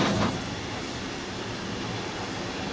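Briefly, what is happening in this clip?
Freight train passing close by.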